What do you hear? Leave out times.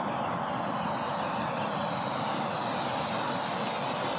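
Parrot AR.Drone 2.0 quadcopter in flight, its electric motors and propellers giving a steady high whine that grows louder as it comes closer.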